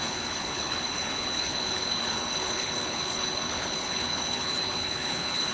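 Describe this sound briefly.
Pet-food extrusion line running: the extruder and its mesh-belt conveyor make a steady machine noise with a constant high whine on top.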